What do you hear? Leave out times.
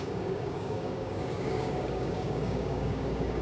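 Metro-North M8 railcar toilet flushing.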